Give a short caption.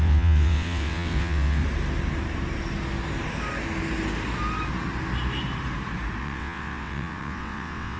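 City street traffic rumbling steadily.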